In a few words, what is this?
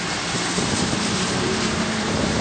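construction machinery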